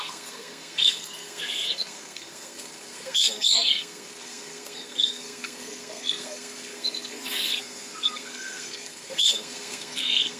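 White-shouldered starling calling: a run of short, high chirps with a few louder, sharp calls every few seconds, over a faint steady low hum.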